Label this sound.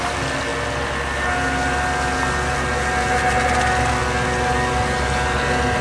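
model boat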